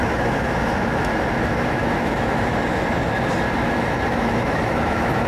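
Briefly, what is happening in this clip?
Interior running noise of a Taiwan High Speed Rail 700T trainset, heard inside the passenger cabin: an even rush of wheel and air noise with a faint steady hum.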